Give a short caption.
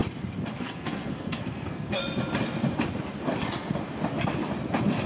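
Kyiv Metro train rolling through depot-yard points and curves: steel wheels clicking over rail joints and switches.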